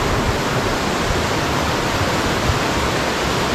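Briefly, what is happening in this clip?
Waterfall rushing: a steady wash of falling water.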